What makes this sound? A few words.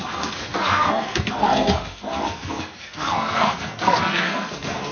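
dog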